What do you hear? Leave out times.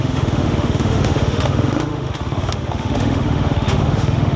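Dirt bike engine running steadily at low revs while branches and twigs crackle and snap against the bike as it pushes through dense brush.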